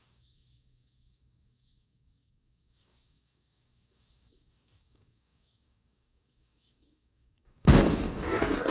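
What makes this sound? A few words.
gunshot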